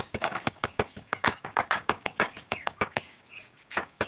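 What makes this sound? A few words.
knife chopping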